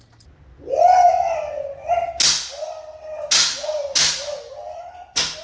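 Belt lashes cracking four times, about a second apart, over a continuous high-pitched wailing cry that starts about a second in.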